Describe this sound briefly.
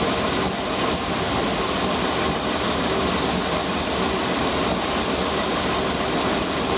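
Carbureted V8 inboard boat engine running steadily on a water hookup, still warming up after a cold start.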